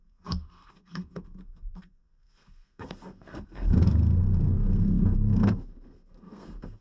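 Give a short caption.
An Ecoflow Power Kit battery box being pushed and slid into place on a wooden floor under a bench, with knocks and bumps.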